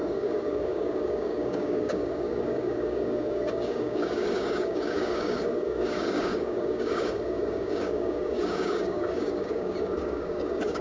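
Straight-stitch sewing machine running steadily, sewing a seam in thin crepe fabric at a short 1.5 stitch length. A couple of clicks sound near the end, and the machine stops just before the end.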